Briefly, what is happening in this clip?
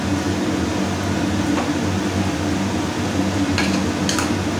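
Metal spoon stirring beans curry in an open pressure cooker, clinking against the pot a few times.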